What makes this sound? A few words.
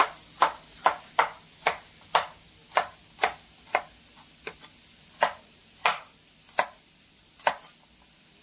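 knife chopping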